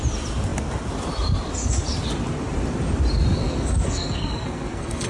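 Small birds chirping in short, high calls, over a low rumbling noise on the microphone with a couple of soft bumps.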